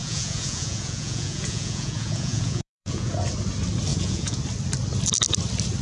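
Steady low outdoor rumble with hiss, broken by a brief gap in the sound about three seconds in and a few sharp clicks a couple of seconds later.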